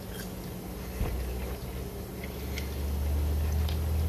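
A man chewing a fast-food chip (French fry) close to the microphone, with a few faint mouth clicks over a steady low hum.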